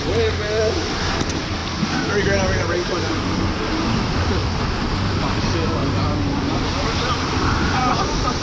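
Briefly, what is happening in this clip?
Rushing, churning water of a river rapids raft ride with steady wind noise on the microphone, and indistinct voices of riders now and then.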